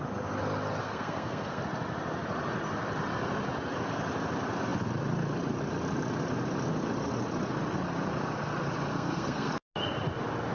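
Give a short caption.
Busy street traffic: cars and motorbikes running and passing in a steady mix of engine and tyre noise.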